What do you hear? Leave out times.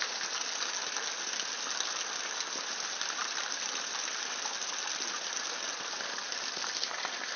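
Heavy rain falling steadily, with water gushing from a drainpipe spout, as one loud even hiss.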